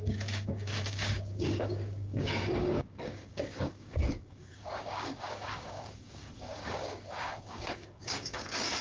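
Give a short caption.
A cloth wiping furniture and the floor's edge: short, uneven rubbing strokes with scattered light knocks and clicks.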